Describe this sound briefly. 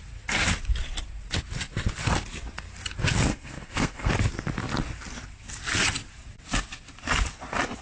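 A long-handled digging tool jabbed over and over into stony soil while digging a post hole.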